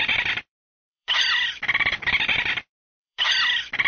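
Raccoon calling with high-pitched chittering squeals: a rapid pulsing trill in three bursts of about a second and a half each, separated by short silences.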